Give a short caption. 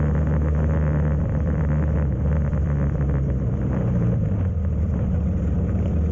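Yamaha YFZ racing quad's engine at race pace.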